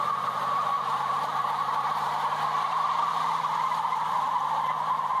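1978 Pontiac Trans Am's 403 V8 held at high revs in a burnout, its rear tyres spinning on the tarmac with a steady high squeal over a steady engine note. It is very loud.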